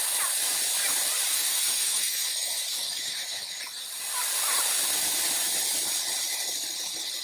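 Lathe taking a facing cut on a chuck back plate: the cutting tool shearing metal with a steady hiss, easing a little about midway and building again.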